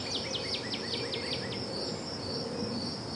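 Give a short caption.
Crickets chirping in a steady, even, high pulse. Songbirds sing quick runs of falling notes several times over it.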